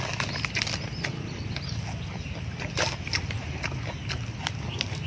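Eating sounds: irregular soft clicks and crackles of a person chewing with mouth clicks, and crisp Chinese cabbage leaves being torn by hand.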